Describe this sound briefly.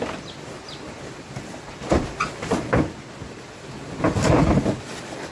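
Birds chirping faintly.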